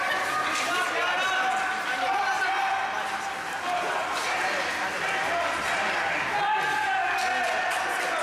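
Overlapping shouting and chatter of voices at a youth ice hockey game in an ice rink, with scattered clacks of sticks and puck. A short whistle blast sounds near the end.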